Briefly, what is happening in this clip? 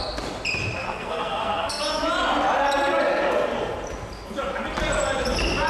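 A basketball bouncing on a hardwood gym floor during play, with players' voices and calls throughout. It echoes in a large indoor hall.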